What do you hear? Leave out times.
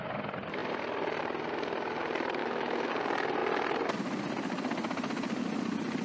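Military helicopters, Mi-8 and Mi-24 types, running: loud rotor and turbine noise as they sit on the ground, lift off and fly past.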